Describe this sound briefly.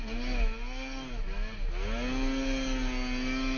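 Arctic Cat snowmobile engine revving up and down again and again as the throttle is worked.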